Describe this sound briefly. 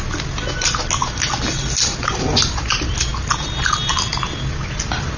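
Close-miked biting and chewing of a soft grape soboro bun topped with whipped cream, full of short wet mouth clicks and smacks.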